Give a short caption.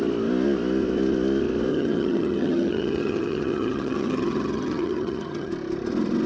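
KTM two-stroke dirt bike engine running under changing throttle while riding a rough dirt trail, its pitch rising and falling as the rider rolls on and off the gas.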